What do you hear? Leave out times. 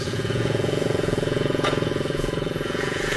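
Motorcycle engine running.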